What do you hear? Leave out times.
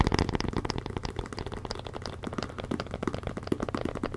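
Fingers tapping and scratching rapidly on the cover of a pocket dictionary, with several tapping recordings layered over one another into a dense, continuous patter.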